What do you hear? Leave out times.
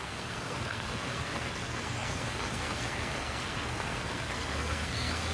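Steady rain falling on leaves and foliage. A small bird chirps through it.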